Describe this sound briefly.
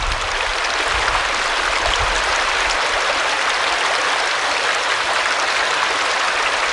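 Stream water flowing.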